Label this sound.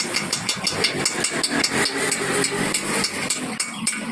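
hammer and chisel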